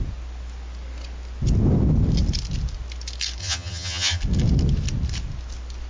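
A 2013 Bowman baseball card pack's foil wrapper being torn open by hand, a run of sharp crinkling and tearing in the middle of the stretch. Dull low handling thuds come just before and just after it.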